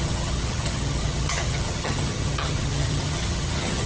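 A few light, irregular clicks and taps of small hard craft items being handled on a desk, over a low steady hum.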